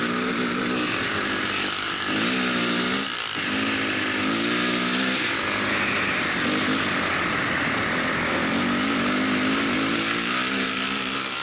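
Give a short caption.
Off-road vehicle engine being ridden hard across sand.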